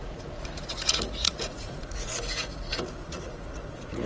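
Hands handling an old tar-filled capacitor block in its cardboard wrapping, with rubbing and a few short scrapes scattered through.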